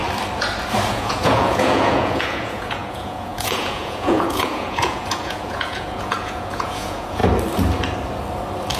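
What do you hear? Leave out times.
Giant panda chewing bamboo stalks: irregular sharp crunches and snaps, sometimes several in quick succession, with a few longer crunching stretches.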